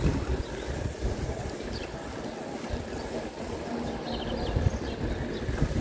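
Wind buffeting the microphone of a camera carried on a moving bicycle, over street ambience. A road vehicle's engine hum comes up near the end.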